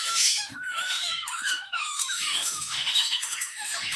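Small cage birds twittering, a continuous run of rapid high chirps and warbling notes.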